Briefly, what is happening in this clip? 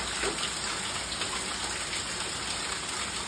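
Rain mixed with hail pouring down: a steady hiss with a few sharper ticks here and there.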